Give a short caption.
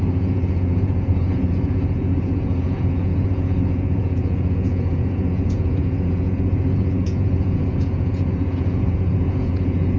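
Steady running noise inside a ScotRail Class 170 Turbostar diesel multiple unit at speed.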